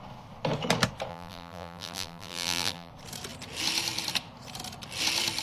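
Black rotary desk telephone being dialled. A few knocks about half a second in as the handset is picked up, then the dial whirs and clicks back three times, once after each digit.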